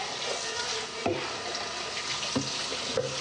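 Kitchen tap running into a sink while a plastic food container is rinsed under it, with a few light knocks of the container against the basin.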